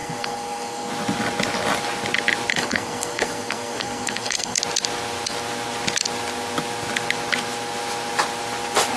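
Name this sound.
clicks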